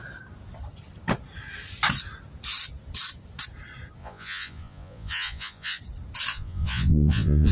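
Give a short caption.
A jointing tool and brush scraping along fresh mortar joints between stone blocks, in many short, quick strokes.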